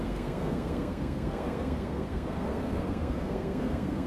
崎頂, 竹南鎮 Zhunan Township - Wind
Wind, Wind Turbines, forest, Zoom H2n MS+XY
Zhunan Township, 台61線, 30 August 2017, 12:00